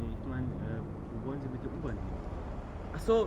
Berlin: Vermessungspunkt Maybachufer / Bürknerstraße - Klangvermessung Kreuzkölln ::: 02.07.2010 ::: 01:45
Berlin, Germany